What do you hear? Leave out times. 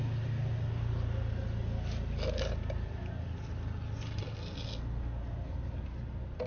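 Cats eating dry kibble off a concrete floor, with a few sharp crunches standing out, over a steady low rumble.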